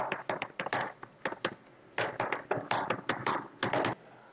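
Typing on a computer keyboard: a quick, uneven run of about twenty key clicks with a short pause midway, stopping about four seconds in.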